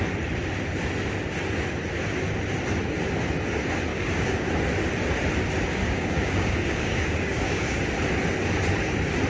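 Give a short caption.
Onboard running noise of an R46 New York subway car crossing a steel bridge at speed.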